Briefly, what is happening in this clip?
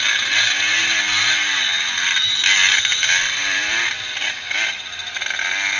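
A crowd of small two-stroke moped engines running together, idling and being blipped up and down in pitch as the riders move off slowly, heard close from the rider's own helmet.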